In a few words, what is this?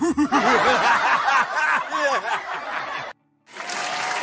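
laugh track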